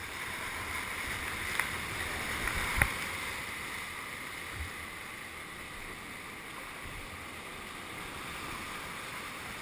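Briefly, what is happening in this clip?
Steady rush of whitewater, swelling and easing a few times, with several sharp knocks at intervals.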